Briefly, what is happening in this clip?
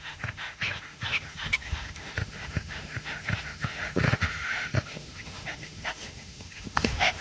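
Dogs playing and scuffling in grass, panting.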